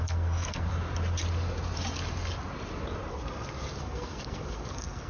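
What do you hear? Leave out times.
Scattered light clicks and handling noise from clamp pliers working the small metal clamp onto the narrow end of a rubber CV boot on a driveshaft.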